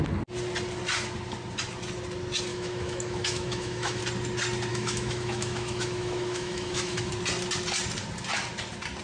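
A dog's claws clicking on a hard tile floor as it walks about, in irregular taps one or two a second, over a steady low hum.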